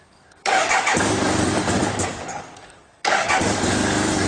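1975 Suzuki RE5's single-rotor Wankel engine cold-started on choke: it fires suddenly and runs for about a second and a half, dies away, then fires again about three seconds in and settles into a steady idle.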